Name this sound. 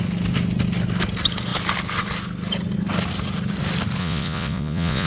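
fish handling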